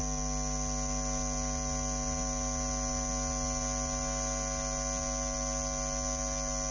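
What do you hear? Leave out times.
Steady high-voltage electrical hum and buzz, like that of a power-line tower, made of many steady tones layered together.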